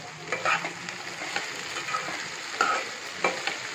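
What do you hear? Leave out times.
Taro (colocasia) pieces frying in oil in a nonstick pan while a slotted spatula stirs and turns them.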